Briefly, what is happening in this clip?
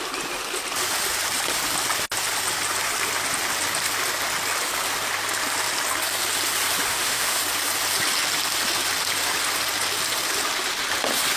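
Chili sauce sizzling and bubbling in a pan over a wood fire: a steady hiss that shifts in level a few times, with a few sharp clicks.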